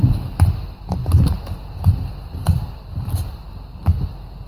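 Very sticky homemade slime being worked by fingers in a clear plastic tub, giving faint, irregular sticky clicks and pops with soft low thumps, about one or two a second.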